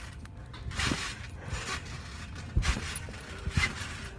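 A trampoline in use: a few dull thumps as a body lands on the mat, with scuffing and rubbing noise of bare skin on the mat between them.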